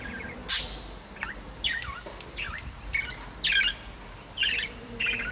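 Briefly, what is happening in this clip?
Small cage birds chirping.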